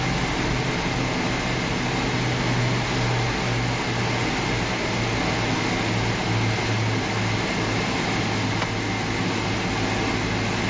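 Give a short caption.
Cabin noise inside a Boeing 777-300ER rolling down the runway for takeoff: the GE90 engines and the airflow make a steady loud rumble and rush, with a strong low hum throughout.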